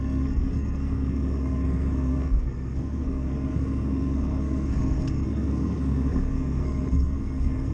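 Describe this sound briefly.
Bobcat E42 mini excavator's diesel engine running steadily while the arm and bucket move concrete chunks, heard from inside the closed cab.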